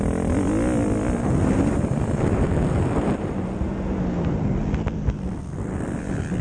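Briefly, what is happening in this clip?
Motocross bike engine heard up close from the rider's helmet, revving up and down over and over as the bike is ridden hard around the track.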